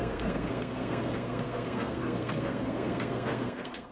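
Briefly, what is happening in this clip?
Commercial stand mixer with a dough hook kneading pizza dough in a stainless steel bowl.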